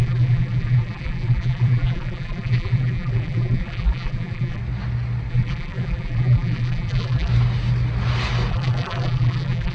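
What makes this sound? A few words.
sponge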